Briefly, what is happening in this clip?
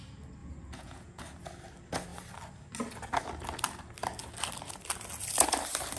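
Small cardboard box and plastic insert tray being handled and opened by hand: crinkling and rustling packaging with many scattered sharp taps and clicks.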